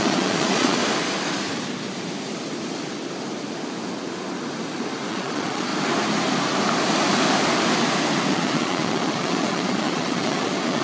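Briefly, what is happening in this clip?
Surf on a sandy beach.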